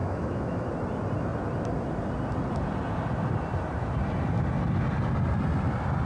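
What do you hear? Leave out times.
Boeing 737-200's Pratt & Whitney JT8D turbofans at take-off power as the jet climbs away.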